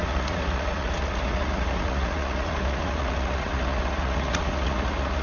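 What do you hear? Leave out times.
A heavy truck's diesel engine running steadily, a deep constant rumble with a faint steady whine and scattered small clicks.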